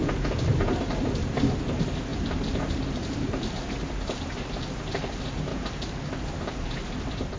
Lightning & Thunder
Some cool thunderstorm sounds I recorded from my appartment window.